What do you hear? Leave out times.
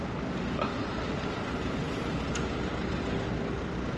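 Steady low outdoor background rumble with a few faint, scattered clicks and taps.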